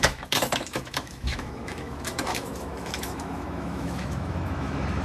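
Clicks and rattles from keys, bags and the handheld phone as they are carried, then a steady low rumble from about a second in.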